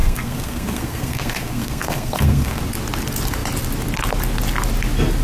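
Bar soap being lathered by hand in a foil pan of thick foam: faint, irregular wet crackles and clicks as the lather is squeezed and worked.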